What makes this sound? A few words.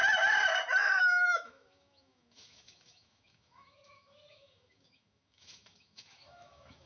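rooster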